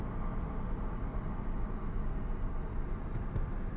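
Steady road and tyre rumble heard inside the cabin of an electric-converted BMW 7 Series rolling at about 30 mph with the motor's power off, so there is no engine or motor note.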